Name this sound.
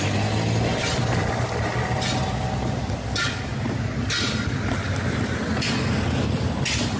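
vehicle engine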